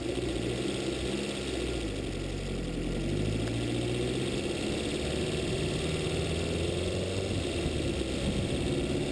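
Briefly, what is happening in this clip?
Engine of a vehicle following a cyclist downhill, its pitch shifting up and down as it slows and speeds up through the bends, under a rush of wind on the microphone that grows as the run goes on.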